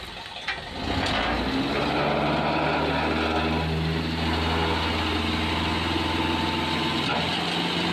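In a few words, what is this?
truck engine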